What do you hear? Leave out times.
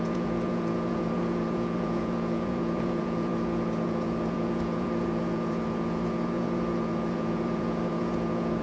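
Steady machine hum made of several even tones over a faint hiss, unchanging throughout.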